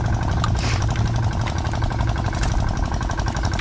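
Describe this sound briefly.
Boat engine running steadily, with occasional light clicks and rattles.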